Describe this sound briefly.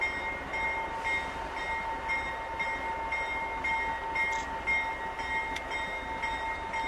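Railroad grade-crossing warning bell ringing in a steady run of evenly spaced strokes while the crossing signals are active ahead of an approaching train.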